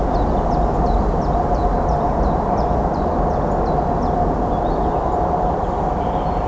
landing a380 at dus
zoom h6 msh6 mic